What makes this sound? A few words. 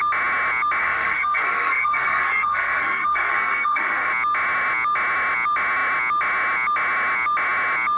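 buzz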